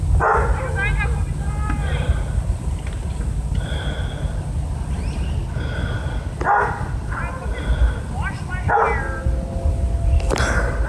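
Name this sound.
dog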